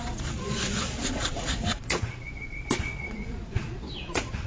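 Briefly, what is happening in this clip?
Fish being worked on an upright boti blade.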